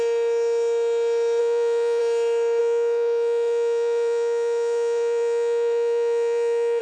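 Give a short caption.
ACA Banshee 115 electromechanical siren sounding one steady tone with overtones, holding the same pitch and loudness with no rise or fall.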